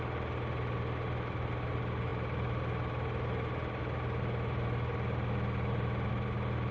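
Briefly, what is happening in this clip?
An engine idling steadily with a low, even hum.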